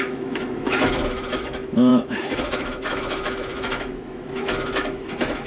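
Forage harvester's starter motor cranking laboriously without the engine catching, a dense mechanical rasping over a steady buzzing tone: the batteries are flat after the machine has stood for a week or more, one of them being worn out.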